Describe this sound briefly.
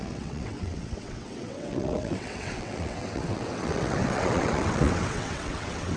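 High surf breaking on a beach.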